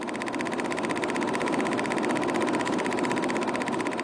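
Film projector running: a fast, even mechanical clatter of rapid clicks that holds steady.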